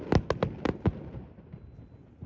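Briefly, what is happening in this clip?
Aerial fireworks display.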